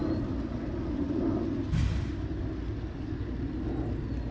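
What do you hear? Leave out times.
G scale model trains running on a garden railway: a steady rumble of motors and wheels on the track that swells and fades as trains pass.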